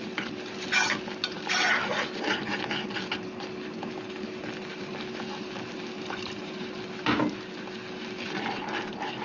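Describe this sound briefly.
Metal spoon stirring and scraping thick green-mango sour in a small saucepan on the stove.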